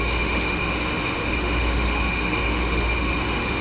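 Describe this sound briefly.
Steady low hum and hiss with a thin high whine, the background noise of a phone recording.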